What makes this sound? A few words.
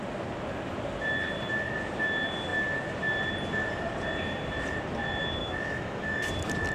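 metro door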